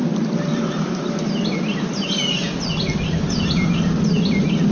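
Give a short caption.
Small birds chirping in quick repeated calls over a steady low watery gurgle from a Whopper Plopper topwater lure.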